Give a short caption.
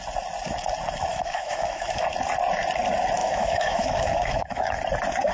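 Underwater ambience picked up by a camera beneath the sea: a steady, muffled rushing hiss with fine crackling.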